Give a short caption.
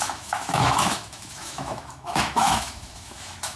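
Tin snips cutting through plastic packing straps.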